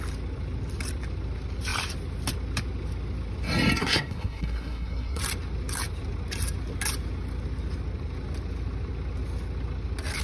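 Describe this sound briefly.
Steel mason's trowel scraping and tapping on mortar and concrete blocks in short, irregular strokes.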